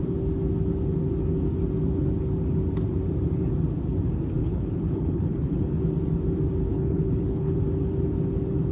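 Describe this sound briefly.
Steady cabin noise inside an Airbus A321-231 in flight: the low drone of its IAE V2500 engines and rushing air.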